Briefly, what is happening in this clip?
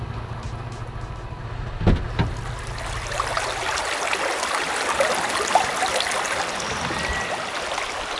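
Shallow stream running over stones: a steady, even wash of water noise.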